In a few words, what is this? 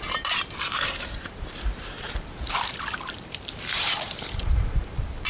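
creek water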